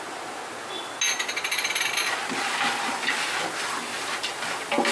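Wooden spatula stirring roasted peanuts and chana dal in a large steel pot: a rapid rattling scrape that starts suddenly about a second in, with the steel pot ringing briefly, then looser scraping and clicking of the nuts against the metal.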